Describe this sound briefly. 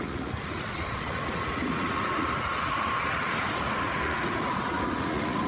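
Long Union Pacific freight train of tank cars rolling past, a steady rumble with clatter from the wheels on the rails.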